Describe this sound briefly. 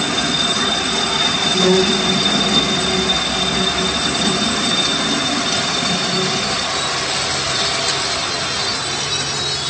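Metal lathe running, turning a steel truck axle spindle in its chuck, with a steady high-pitched squeal over the machine's noise.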